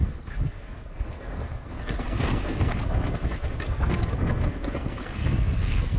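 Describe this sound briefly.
Wind buffeting the microphone and tyres rumbling over a dirt trail as a mountain bike descends at speed, with the bike rattling over bumps.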